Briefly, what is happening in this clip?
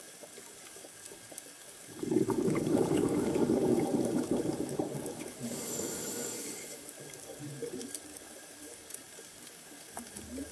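Underwater sound of a scuba diver breathing through a regulator.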